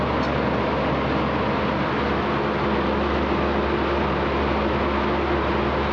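A steady mechanical whir with a low hum from a running machine, unchanging throughout.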